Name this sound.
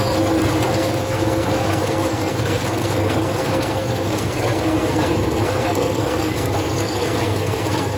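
calves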